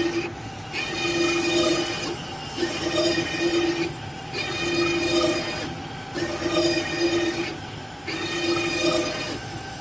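CNC fabric cutting machine's gantry drive motors whining steadily at one pitch as the inkjet head travels along the quilting lines, breaking off briefly about every two seconds as the head stops and changes direction.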